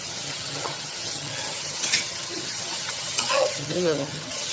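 Sliced spiny gourd sizzling in hot oil in a metal kadhai while a spatula stirs it, with scrapes and knocks of the spatula against the pan. A short wavering pitched sound comes near the end.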